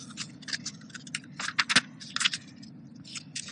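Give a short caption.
Paper rustling and light irregular clicks from a hardbound book being handled and its pages leafed through, over a steady low room hum.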